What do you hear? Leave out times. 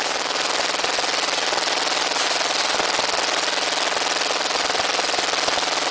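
Rebar bending machine driven by a small engine, running steadily with a fast, even chatter.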